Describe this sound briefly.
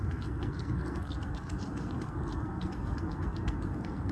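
Red fox chewing a chicken leg.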